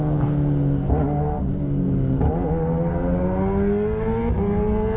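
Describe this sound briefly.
Kawasaki Ninja ZX-10R's inline-four engine running while being ridden, its pitch rising and falling with the throttle.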